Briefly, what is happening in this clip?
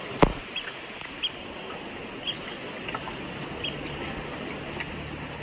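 Steady wash of sea water around a boat.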